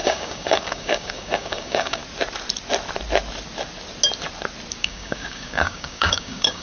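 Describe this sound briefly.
Biting and chewing a chunk of dry white clay.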